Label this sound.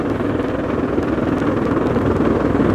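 steam train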